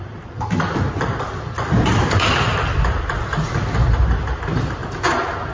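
Table tennis rally: a celluloid/plastic ball clicking off rubber-faced paddles and bouncing on the table in a quick series of sharp clicks, ending a little before the end with one more hard click.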